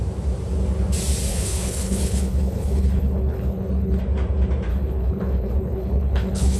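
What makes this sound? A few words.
spray gun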